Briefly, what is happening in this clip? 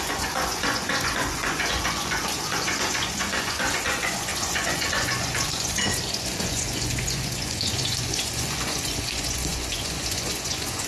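Chapli kebab patties shallow-frying in oil in a flat pan: a steady sizzle with scattered pops of spitting oil.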